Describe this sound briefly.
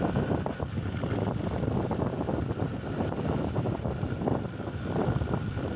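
Motorcycle engine running while the bike rides along, heard from the rider's seat, with wind buffeting the microphone.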